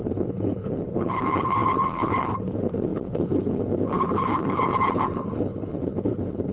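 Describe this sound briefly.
Bicycle and pet-stroller wheels rolling on asphalt, a steady rattling rumble.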